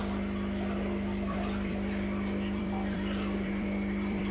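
Aquarium filter pump running: a steady low hum with faint trickling and bubbling water.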